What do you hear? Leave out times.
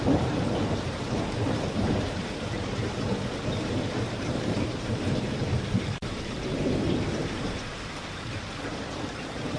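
Steady heavy rain falling, with low rolls of thunder that swell and fade several times.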